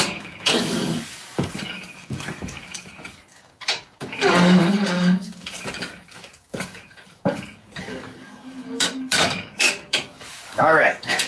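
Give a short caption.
Irregular knocks and clatter in a small wooden workshop: footsteps on a plank floor, things being handled and a door being shut, with a few indistinct vocal sounds.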